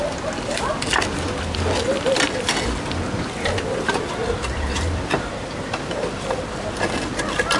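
Irregular rustling with light clicks and knocks as a dog and a kitten scramble and play over dry grass and a wooden crate. A louder cluster of clicks comes near the end.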